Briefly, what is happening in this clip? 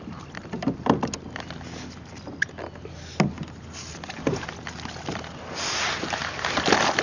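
A kayak paddle at work on a plastic kayak.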